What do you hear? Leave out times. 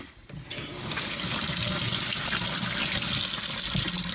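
Kitchen faucet running into a stainless steel sink, the stream splashing on the sink bottom.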